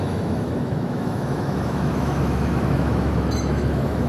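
Road traffic passing close by: steady engine and tyre noise, with a deeper low rumble building about halfway through as a vehicle draws near.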